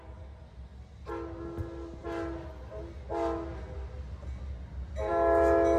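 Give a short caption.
Amtrak GE Genesis locomotive's air horn sounding a chord in a played series of blasts: a short one, a long one, two shorter ones and another long one.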